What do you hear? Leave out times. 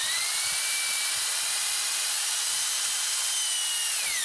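Cordless drill boring through the plastic bottom case of a laptop.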